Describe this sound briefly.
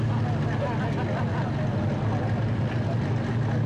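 Off-road 4x4 engine running loud and steady, its pitch rising and falling repeatedly as it is revved, with voices mixed in.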